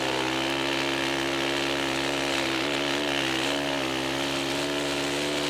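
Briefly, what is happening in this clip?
Suzuki LTR 450 quad's single-cylinder four-stroke engine running hard at high revs, heard from the rider's seat. Several times the revs drop briefly and climb back up as the throttle is eased and reopened through the turns.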